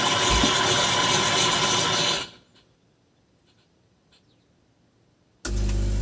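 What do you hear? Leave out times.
Automatic espresso machine frothing milk into a mug.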